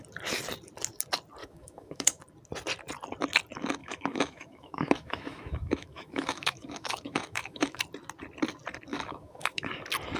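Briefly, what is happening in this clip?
Close-miked chewing and biting of chicken curry and rice eaten by hand, with a dense run of wet mouth smacks and clicks.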